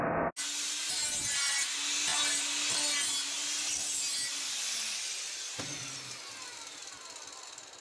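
Angle grinder grinding the sheet-metal edge of a chromed aftermarket VW fan shroud. The motor's whine holds steady, then after about four and a half seconds falls in pitch and fades as the grinder spins down.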